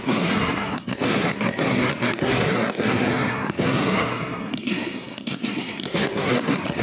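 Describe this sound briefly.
Aerial fireworks going off in a dense, near-continuous barrage of bangs and crackle.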